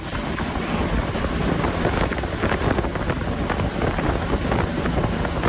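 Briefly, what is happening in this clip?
Truck engine running while driving, heard from inside the cab as a steady hum.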